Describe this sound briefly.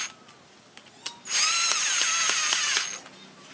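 Cordless drill-driver with a Phillips bit driving four screws into a plastic cover plate, one after another.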